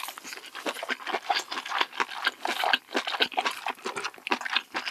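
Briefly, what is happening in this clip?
Close-miked chewing of a mouthful of spicy stir-fried webfoot octopus and rice: a dense, irregular run of short mouth clicks and smacks without a break.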